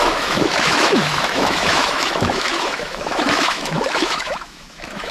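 Shallow river water splashing and sloshing around an angler's wading legs, dying down about four and a half seconds in.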